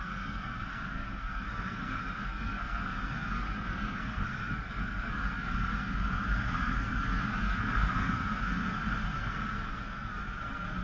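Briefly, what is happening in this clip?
Honda Africa Twin XRV750's V-twin engine running under way on a climbing, winding road, with wind rushing over the microphone.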